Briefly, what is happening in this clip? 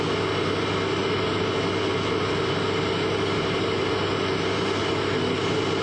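A steady, unchanging rumble like a running vehicle, with a constant low hum underneath.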